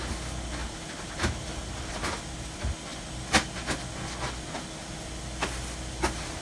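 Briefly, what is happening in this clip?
Scattered small clicks and knocks of medical supplies being handled at a hospital room counter.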